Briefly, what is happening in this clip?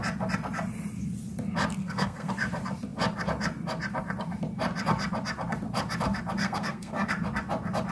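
A coin scratching the coating off a paper lottery scratch-off ticket in quick back-and-forth strokes, with several short pauses between spots.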